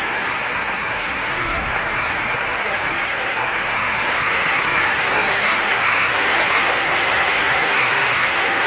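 Loud, steady hissing noise with no breaks, like static or rushing air, slowly growing a little louder.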